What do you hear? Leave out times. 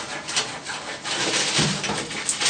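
Small irregular clicks, scrapes and rattles as the side-panel screws are unscrewed by hand from the back of a Cooler Master HAF 922 steel PC tower case.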